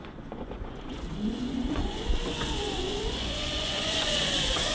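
Zip line trolley running along the cable: a whirring whine that wanders up and down in pitch over a hiss, getting steadily louder as the rider comes down the line.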